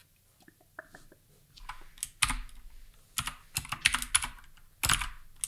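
Typing on a computer keyboard: an irregular run of key clicks that starts about one and a half seconds in, some in quick clusters.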